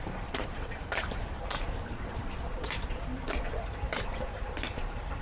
Footsteps in Rain
rain, Weather, footsteps, puddle